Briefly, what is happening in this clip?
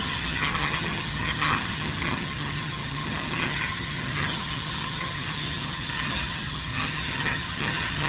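Dozens of enduro motorcycle engines running at once in a packed starting grid, a dense, steady, overlapping din in which no single bike stands out.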